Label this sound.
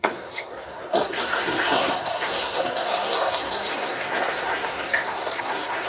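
water tap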